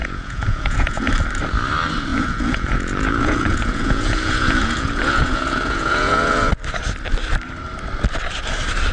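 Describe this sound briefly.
KTM 300 EXC two-stroke enduro motorcycle engine running under load, its pitch rising and falling with the throttle, with repeated short dips as the rider backs off over rough ground.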